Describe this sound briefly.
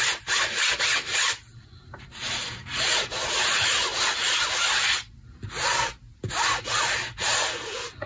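Ink pad rubbed over the pebbled plastic surface of an embossing folder as the folder is inked.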